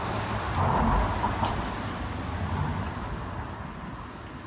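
A road vehicle passing in the street: a rumbling hiss that swells about a second in and then slowly fades away.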